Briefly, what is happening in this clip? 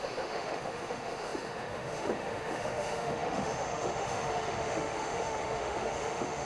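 JR East E235 series electric train running past on the track, with a continuous rumble of wheels on rail. Thin, high wheel squeals come and go several times.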